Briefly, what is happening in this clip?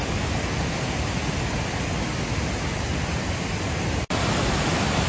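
Loud, steady rush of fast-flowing water from the Niagara River.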